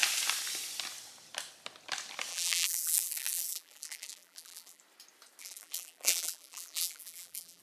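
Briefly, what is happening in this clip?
Hot-bluing salts (potassium nitrate) poured from a plastic bag into water in a stainless steel pot and stirred.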